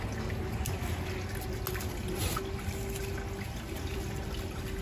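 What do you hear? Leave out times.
Bonsai scissors snipping shoots off a Chinese elm: a handful of short, sharp snips spread out, with quiet handling of the foliage between them.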